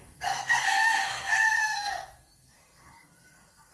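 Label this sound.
rooster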